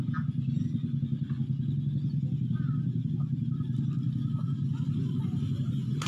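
A small engine running at a steady idle, with one sharp click about five and a half seconds in.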